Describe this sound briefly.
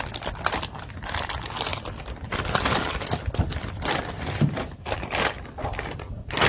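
Plastic packaging crinkling and rustling while a new tailgate handle is unwrapped and handled, with many short sharp clicks and taps.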